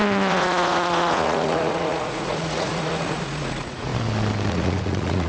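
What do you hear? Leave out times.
ParkZone T-28 Trojan RC plane's electric motor and propeller whining, heard from the onboard camera with air rushing past.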